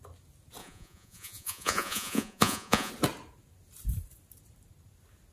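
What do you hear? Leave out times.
Hard plastic makeup cases being handled and tapped as loose glitter is shaken out of them onto slime: irregular bursts of clattering, tapping and scraping with short pauses between.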